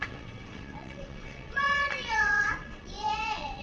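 A young child's high-pitched voice calling or squealing, two loud gliding cries about two and three and a half seconds in, over steady background hubbub of a shop.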